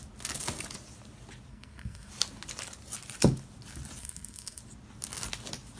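Clear plastic bag crinkling and rustling as bagged comic books are handled, with a sharp tap a little past three seconds in.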